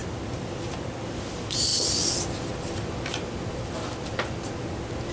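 Cardboard game cards handled on a wooden table: one short scrape of a card sliding across the deck about one and a half seconds in, then a couple of light taps.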